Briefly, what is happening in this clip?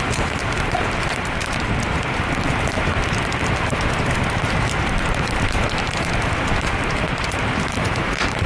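Wood campfire burning, crackling and snapping with frequent sharp, irregular pops over a steady hiss.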